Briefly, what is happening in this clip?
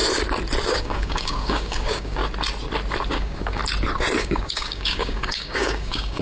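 Close-miked eating of braised pork knuckle and kimchi: irregular wet chewing, biting and crunching, with smacking and the crackle of gloved hands pulling the meat apart. A steady low hum runs underneath.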